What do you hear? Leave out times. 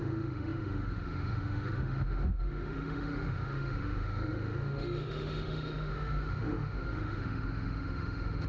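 Suzuki GS500's air-cooled parallel-twin engine running on the move, its pitch rising and falling over and over as the throttle is opened and closed in stop-and-go riding.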